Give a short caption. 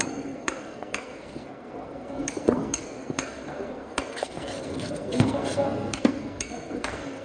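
Sharp knocks of a large fish knife being driven through a barracuda's body and backbone into a wooden cutting board, chopping it into steaks. The knocks come irregularly, in short runs of two to four.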